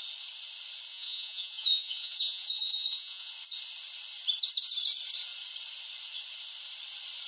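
Goldcrest singing: a very high, thin phrase of quickly repeated notes, starting about a second in and running for about four seconds, over a faint steady hiss.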